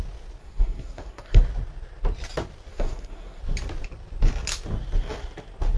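Footsteps at a steady walking pace, heard as regular dull thumps about three every two seconds, with a few sharper clicks among them.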